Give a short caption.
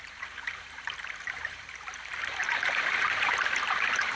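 Shallow stream running and splashing over stones.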